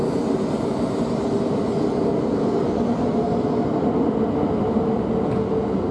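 E2 series Shinkansen train running along the platform: a steady rush of wheel and air noise with a faint steady tone in it, easing off near the end as the last cars move away.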